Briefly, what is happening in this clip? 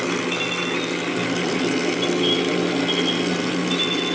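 Toy washing machine switched on with a couple of button clicks.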